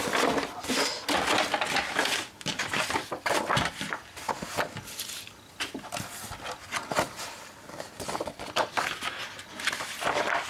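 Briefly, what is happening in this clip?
Packaging being handled and opened: a clear plastic blister tray crinkling and crackling, and a cardboard box being opened, with irregular rustles and clicks throughout.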